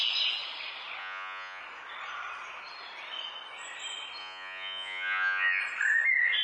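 Songbird singing short warbling phrases of quick stepped notes, one at the start and another from about two-thirds of the way through, over a steady outdoor background hiss.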